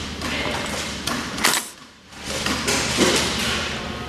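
An airsoft gun fires one sharp, loud shot about one and a half seconds in, over soft shuffling footsteps and small knocks.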